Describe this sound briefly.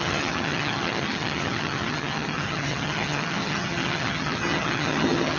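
Heavy rain and vehicles ploughing through a flooded street, their tyres throwing up spray: a steady rushing hiss of water.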